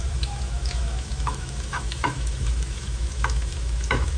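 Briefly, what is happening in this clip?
Sliced onions sizzling and crackling in hot oil in a stainless steel frying pan, with a spoon stirring them and a few louder clicks against the pan.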